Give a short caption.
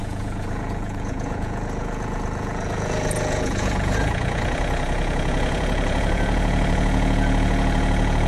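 Farm tractor engine running steadily under load while pulling a spring-tine cultivator between crop rows.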